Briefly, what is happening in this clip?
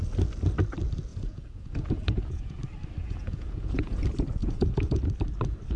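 Commencal Meta Power SX e-mountain bike descending a dry dirt trail. Wind buffets the microphone over the rumble of the tyres, with frequent sharp clicks and rattles from the bike over the bumps.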